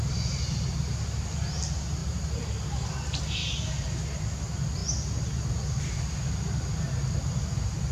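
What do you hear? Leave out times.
Outdoor ambience.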